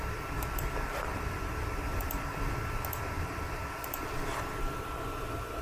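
Computer mouse button clicking, each click a quick double tick of press and release, about four times over a few seconds. A faint steady high hum and low room rumble lie underneath.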